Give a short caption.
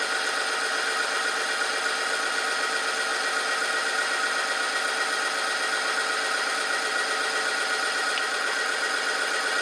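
Oil-film strength test machine running under load: its electric motor spins a steel ring through engine oil while a weighted lever presses a test sample against it, giving a steady high whine with a mechanical rattle. The oil heats from the friction as the test goes on.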